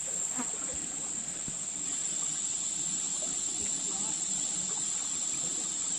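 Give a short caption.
Steady, high-pitched drone of insects calling in a summer woodland, a single thin unbroken tone with a few faint ticks beneath it.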